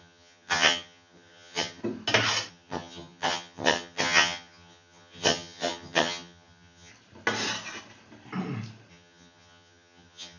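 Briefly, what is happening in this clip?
Metal spoons clinking and scraping against metal dinner plates as several people eat, in irregular short clinks and scrapes.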